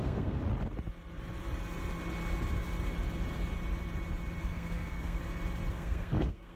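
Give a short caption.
Boat engine running at speed, with wind and rushing water. The sound is loud and steady, broken by a few brief dips.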